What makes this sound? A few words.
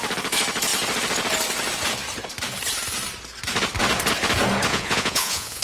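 gunfire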